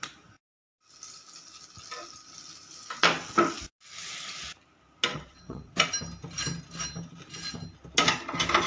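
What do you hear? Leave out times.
Metal spatula and utensils scraping and clinking against a grill pan and a butter tub while sandwich bread is toasted, in several short clips separated by brief silent cuts.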